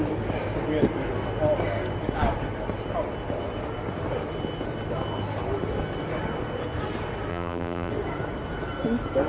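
Footsteps on a paved path with faint voices of people some way off. A brief rising sound comes near the end.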